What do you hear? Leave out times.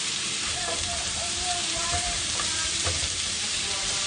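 Sliced mushrooms sizzling steadily in butter and olive oil in a nonstick skillet over medium-high heat.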